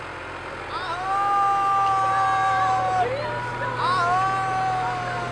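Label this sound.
front loader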